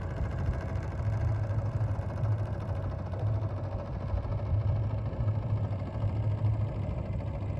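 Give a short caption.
Boat engine running steadily, a low even drone that neither rises nor fades.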